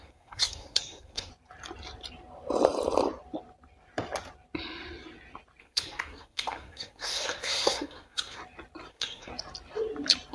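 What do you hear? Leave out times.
Close-miked wet chewing: many small smacks and clicks of the mouth.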